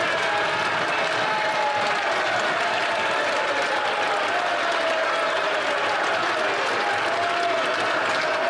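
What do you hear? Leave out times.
Steady applause from a chamber full of legislators clapping, with voices calling out over it.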